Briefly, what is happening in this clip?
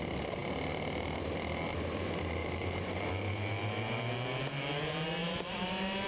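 Racing kart's two-stroke TaG engine running under the driver, among other karts: the revs drop early on, hold low and steady for a long stretch.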